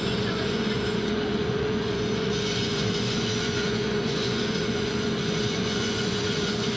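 Band saw running and cutting through small blocks of light-coloured wood: a steady machine noise with a constant hum.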